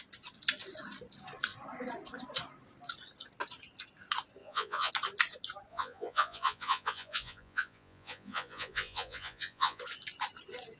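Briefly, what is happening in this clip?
A person chewing with the mouth open while eating rice and fish curry by hand, making many quick smacking clicks.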